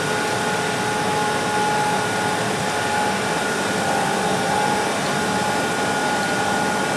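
Steady machine hum and hiss with a few constant whining tones, as from workshop machinery running.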